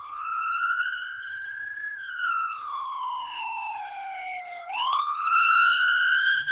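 Ambulance siren in a slow wail, its pitch rising and falling twice over about five seconds each time. It grows louder as the ambulance approaches.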